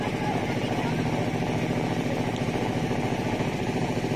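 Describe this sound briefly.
An engine running steadily at a constant idle speed, an even, unbroken hum.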